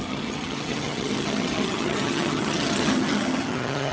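A motor vehicle's engine running steadily, with a low, even hum that swells a little about two to three seconds in.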